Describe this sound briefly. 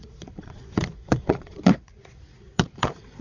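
Handling noise from old mobile phones being picked up, moved and set down.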